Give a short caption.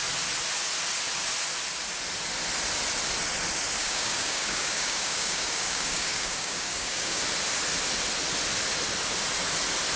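Tall waterfall falling onto rocks and pool at close range: a loud, steady rush of water and spray.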